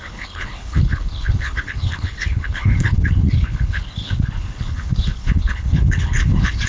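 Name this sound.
duck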